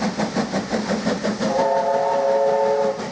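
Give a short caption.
Two steam locomotives, NSW 35-class 4-6-0 No. 3526 leading 59-class 2-8-2 No. 5917, working hard up a grade with rapid exhaust beats and hissing steam.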